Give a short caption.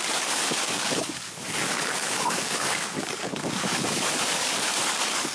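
Skis hissing and scraping over packed snow while skiing downhill, with wind rushing over the phone's microphone.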